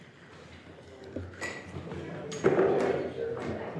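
Indistinct, off-microphone voices in a large hall, a little louder in the second half, with a few sharp clicks and knocks.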